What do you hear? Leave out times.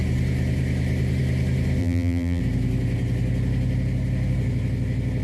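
1971 Chevrolet C20 pickup's engine running at idle.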